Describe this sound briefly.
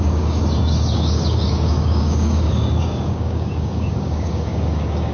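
Songbirds chirping and singing, short quick calls, over a low steady hum.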